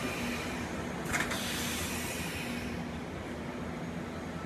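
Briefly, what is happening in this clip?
Orange electric commuter train on the JR Osaka Loop Line pulling into the platform: a motor whine falls steadily in pitch as it slows, over a loud rumble of wheels on rail.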